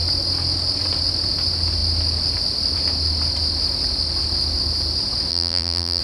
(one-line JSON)
{"title": "Shuishang Ln., Puli Township 桃米里 - Insects called", "date": "2016-09-19 05:44:00", "description": "Rain sound, Insects called\nZoom H2n MS+XY", "latitude": "23.93", "longitude": "120.91", "altitude": "679", "timezone": "Asia/Taipei"}